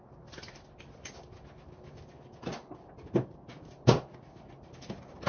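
Irregular sharp knocks and clacks of work in a garage, about seven in all, the loudest about four seconds in.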